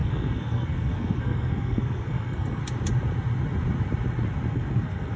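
Steady low rumble, even throughout, with two brief faint clicks about two and a half seconds in.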